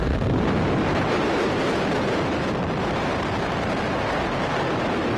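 Steady, loud rush of wind buffeting the microphone at the open door of a skydiving plane in flight, with the plane's engine running underneath.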